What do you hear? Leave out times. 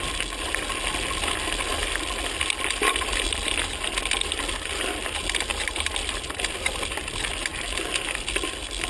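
Mountain bike ridden over a stony gravel track, heard from a camera on the bike: tyres crunching on the stones, with many small clicks and rattles from the bike over the bumps and a steady low wind rumble on the microphone.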